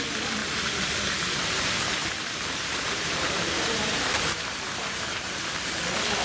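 Heavy rain falling steadily, with runoff water pouring and splashing on the ground.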